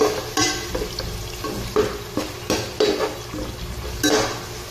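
Spatula stirring sliced onions frying in oil in a pan: about six irregular knocks and scrapes of the spatula against the pan over a light sizzle.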